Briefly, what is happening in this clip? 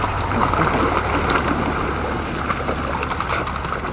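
Water sloshing and splashing as several dogs swim and wade through shallow lake water.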